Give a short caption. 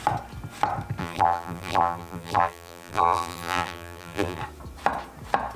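Chef's knife chopping on a bamboo cutting board. It starts with scattered single cuts.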